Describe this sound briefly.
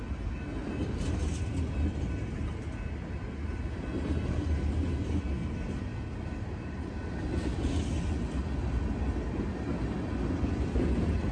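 Freight train of covered hoppers and tank cars rolling past close by: a steady low rumble of steel wheels on the rails, with a few faint clanks as the cars go by.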